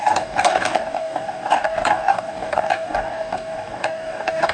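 Irregular light clicks and ticks of a C-mount lens being turned by hand into a CS-to-C adapter ring on a camera's metal lens mount, threads catching as it screws in, over a faint steady tone.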